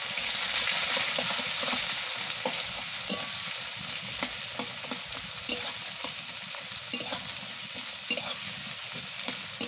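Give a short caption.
Sliced onions sizzling in hot oil in a metal kadai, stirred with a metal spatula that scrapes and clicks against the pan. The frying hiss is steady.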